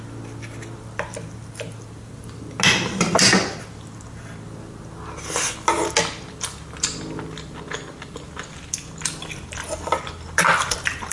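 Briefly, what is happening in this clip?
Close-up eating sounds of black bean noodles with mussels and seafood: irregular wet slurps and smacks, with chopsticks clicking against the pot and bowl.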